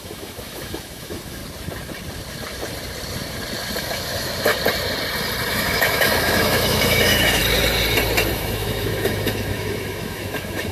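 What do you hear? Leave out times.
Railway motorcars (track speeders) approaching along the rails, their small engines running with a rapid, even putter that grows louder as the lead car draws close. Sharp clicks as the wheels cross rail joints come through several times.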